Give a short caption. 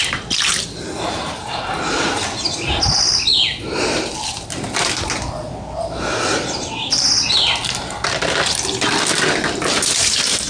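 Birds chirping now and then in quick falling calls.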